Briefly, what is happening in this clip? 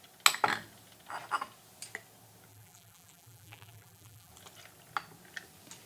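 Porcelain gaiwan lids and cups clinking as they are lifted and set on a bamboo tray, with hot water poured faintly from a stainless steel kettle onto the tea leaves in the gaiwans.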